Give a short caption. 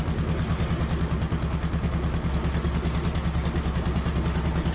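Ursus C-330M tractor's two-cylinder diesel engine running steadily.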